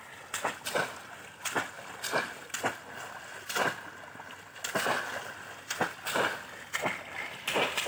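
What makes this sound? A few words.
water splash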